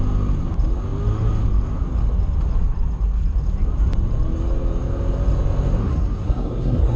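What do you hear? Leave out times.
Toyota 1UZ-FE V8 in a Nissan 240SX heard from inside the cabin, running steadily with revs wavering slightly as the car drives.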